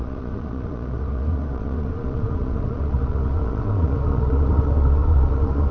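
Dark ambient drone: a deep, steady rumble with layered sustained low tones, swelling slightly in the second half.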